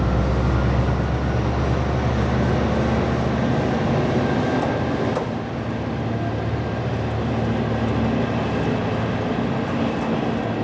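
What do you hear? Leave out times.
Heisei Chikuho Railway 400-series diesel railcar running as it pulls away, its engine note steady with a faint whine rising in pitch as it gathers speed.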